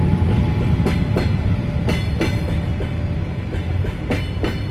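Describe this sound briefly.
EP1M AC electric locomotive hauling a passenger train past.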